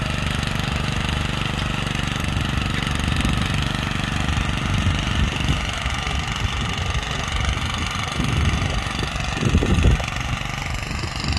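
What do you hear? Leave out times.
Honda FJ500 power weeder's single-cylinder four-stroke engine running steadily under load as its rotary tines churn dry soil, with a few louder thumps now and then.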